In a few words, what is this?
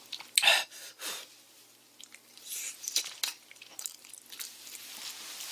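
breathing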